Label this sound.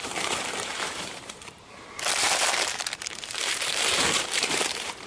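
plastic bag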